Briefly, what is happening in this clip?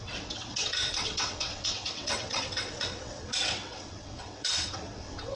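Hand ratchet wrench clicking in short runs, with sharp metal clinks of the socket and tools on the crankshaft main bearing cap bolts as they are tightened.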